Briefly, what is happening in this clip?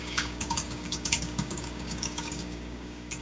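Typing on a computer keyboard.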